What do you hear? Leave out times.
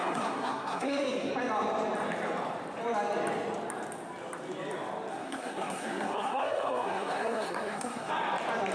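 Table tennis balls clicking off bats and tables in quick irregular succession, several rallies going on at once, over background voices.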